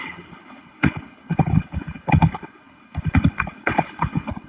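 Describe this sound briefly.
Computer keyboard typing: short runs of quick keystrokes as a word is typed, with brief pauses between the runs.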